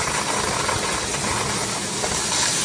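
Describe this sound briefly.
CNC oxy-fuel cutting torch hissing steadily as its jet cuts through thick steel plate.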